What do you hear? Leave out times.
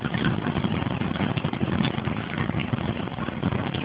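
Low, muffled background noise with faint scattered clicks and no clear voices.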